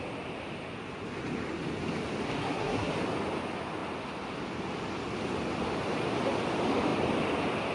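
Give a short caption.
Ocean surf: waves washing in.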